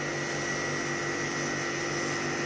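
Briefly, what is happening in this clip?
Oxy-fuel gas cutting torch cutting through thick steel plate, its cutting jet giving a loud, steady hiss.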